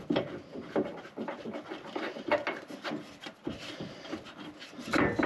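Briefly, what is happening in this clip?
Small knocks, scrapes and rattles of a truck bed step's mounting bracket and bolts being handled and threaded in by hand.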